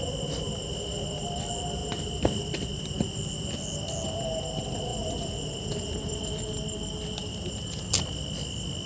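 Crickets chirring steadily in a continuous high trill, with a few faint clicks and one sharp knock near the end.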